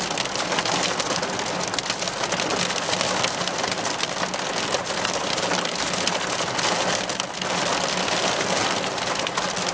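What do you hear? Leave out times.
Heavy rain mixed with small hail pelting a car's windshield and roof, heard from inside the car: a dense, steady hiss full of many sharp little ticks from hailstones striking the glass.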